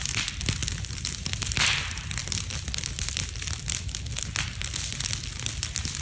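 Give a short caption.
Bonfire of stacked wood crackling and popping irregularly as it burns.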